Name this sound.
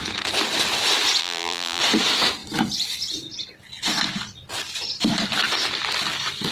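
plastic bag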